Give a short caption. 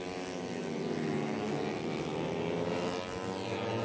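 Tuned four-stroke underbone race motorcycles of up to 150 cc running at high revs, several at once. Their engine notes rise and fall again and again, overlapping.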